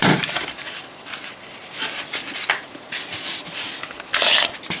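Handling noise from a WE G18C gas blowback airsoft pistol and its magazines being turned over and set down on a cloth-covered table: a sharp click just after the start, a few lighter clicks and rustles, and a brief louder clatter about four seconds in.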